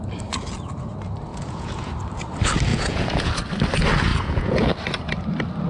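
Close-up handling noise: fabric rustling, scraping and irregular knocks as a backpack is moved against the camera, starting suddenly about two and a half seconds in over a low steady rumble.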